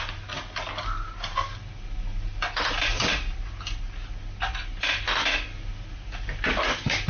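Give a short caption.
Irregular light clicks and knocks of hard plastic parts being handled as a plastic cargo bed is fitted onto a scale RC truck chassis.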